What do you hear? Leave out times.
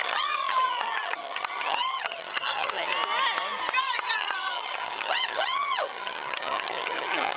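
Large crowd of spectators cheering and shouting as racers run down a steep hill, with a steady babble of voices.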